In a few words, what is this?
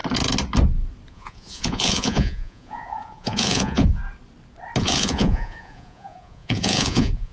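ratchet wrench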